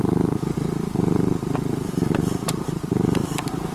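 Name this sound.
cat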